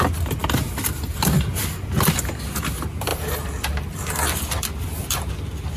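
2011 GMC Sierra 1500's plastic kick panel trim being handled and pressed into place over wiring: scattered light knocks and plastic clicks, with one sharp click about two seconds in, over a steady low hum.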